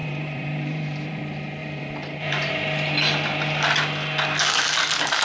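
Twin-shaft shredder running with a steady motor hum, its steel blades crunching and cracking a plastic toy jeep and trailer. The crunching starts about two and a half seconds in and is loudest near the end.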